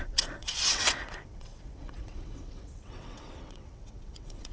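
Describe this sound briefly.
A small recreational pistol crossbow being handled and cocked.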